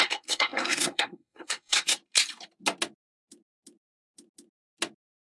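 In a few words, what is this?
magnetic balls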